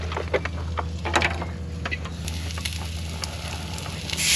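Meatballs sizzling in a hot pan, with scattered pops and crackles over a low steady hum. Shortly before the end a loud, steady steam hiss starts up, as water meets the hot pan to steam the meatballs.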